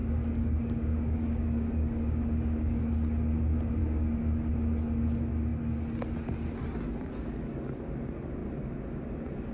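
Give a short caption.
A 1992 Schindler hydraulic elevator finishing its descent.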